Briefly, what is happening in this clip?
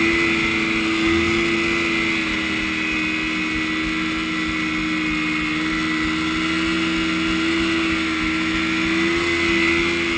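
Yamaha snowmobile engine running at speed, heard up close from the handlebars. Its pitch holds steady.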